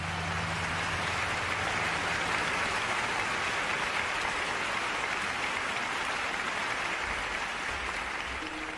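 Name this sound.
crowd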